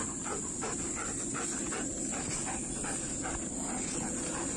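German Shepherd dog panting, a faint quick rhythm of about three to four breaths a second.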